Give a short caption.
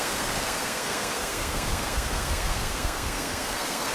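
Strong wind rushing through the leaves and branches of willow trees as a steady, even rustle.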